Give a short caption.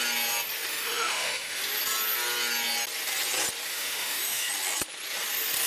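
Angle grinder with a sanding disc grinding the steel cleaver blade.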